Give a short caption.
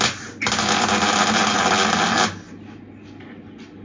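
Electric arc welding steel.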